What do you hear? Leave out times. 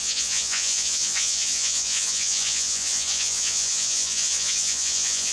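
Steady rain falling: an even, high hiss sprinkled with countless small drop ticks, holding the same level throughout.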